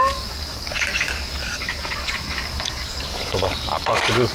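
Insects chirring steadily and high-pitched in the grass, with one sharp click about half a second in and a few low voices near the end.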